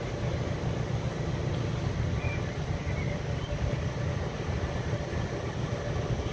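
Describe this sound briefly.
Steady low mechanical rumble with a constant low hum.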